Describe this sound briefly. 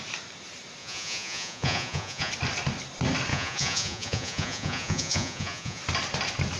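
Hands patting and pressing semolina dough flat on a steel tray, shaping a round mthakba flatbread: a run of irregular taps and slaps.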